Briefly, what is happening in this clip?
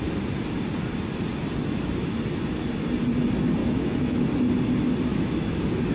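Cabin noise of a Boeing 747-8 taxiing slowly onto the runway: a steady low rumble.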